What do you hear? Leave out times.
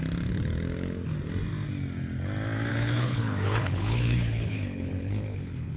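Small dirt bikes riding a dirt track, their engines repeatedly revving up and easing off as they accelerate and slow around the course.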